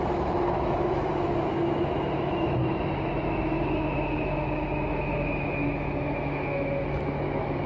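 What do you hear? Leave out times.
Alstom Metropolis C830 metro train heard from inside the car, running with a continuous rumble and wheel-on-rail noise. Its motor whine slides slowly down in pitch and the noise eases as the train slows for the station.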